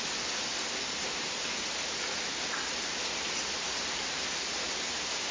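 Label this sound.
rain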